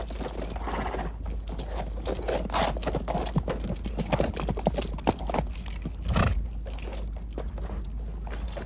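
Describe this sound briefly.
Horses galloping over rocky ground.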